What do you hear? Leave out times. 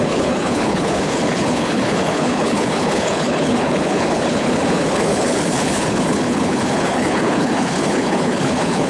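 Loaded tank cars of a freight train rolling past close by: a loud, steady noise of steel wheels on rail, with wheels clicking over the rail joints.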